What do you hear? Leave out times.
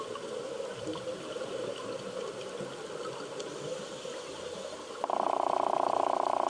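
Scuba diver's regulator breathing underwater.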